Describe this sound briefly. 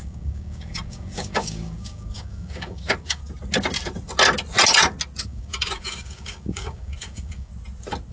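Hand tools working on a car's front suspension bolts: a ratchet spanner clicks rapidly in bursts, with scattered metal clinks and knocks between. A steady low rumble runs underneath.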